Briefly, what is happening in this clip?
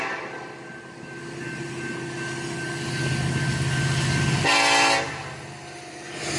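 Diesel freight locomotive sounding its horn for a grade crossing: a long blast, a short one.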